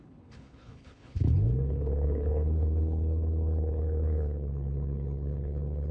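Subaru WRX turbocharged flat-four cold-starting through a Tomei catback exhaust: it fires up suddenly about a second in, then settles into a loud, steady high cold idle that drops slightly about four seconds in.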